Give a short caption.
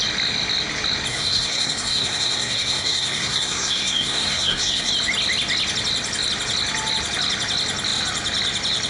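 Forest ambience: an insect trilling steadily in a fast, even pulse, with scattered short chirps over a soft hiss.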